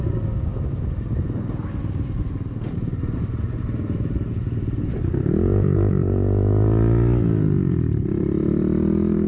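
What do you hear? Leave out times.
125cc dirt bike engine running on the move, heard from the rider's position.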